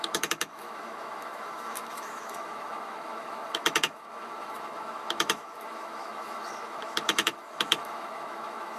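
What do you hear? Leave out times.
Carving chisel driven straight down into a wooden gunstock to make stop cuts along the outline of a relief carving.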